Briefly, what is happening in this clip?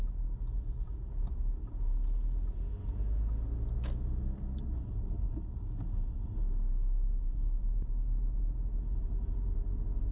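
Steady low road and engine rumble inside a moving car's cabin. It eases slightly.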